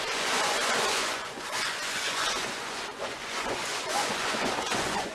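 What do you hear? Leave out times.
Nylon fabric of a travel cot's bassinet insert rustling in swells as it is handled and pulled over the rail, with a few light clicks.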